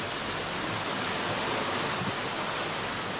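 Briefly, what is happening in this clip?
Murchison Falls on the Nile.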